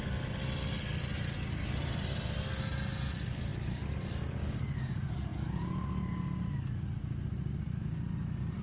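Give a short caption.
Dirt bike engine running steadily under a rider, a dense low rumble with no breaks.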